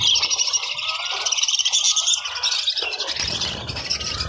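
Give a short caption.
A flock of budgerigars chattering continuously, many birds at once.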